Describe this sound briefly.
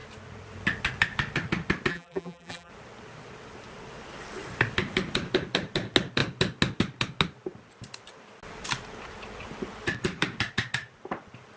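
Quick runs of light taps from a wooden mallet striking a chisel against a cured epoxy-and-coloured-pencil block to break away its foil mould.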